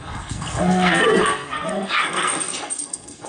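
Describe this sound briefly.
Dog barking and yipping.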